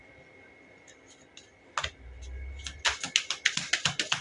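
A deck of divination cards being handled and shuffled by hand: a soft tap about two seconds in, then a quick run of light card clicks near the end.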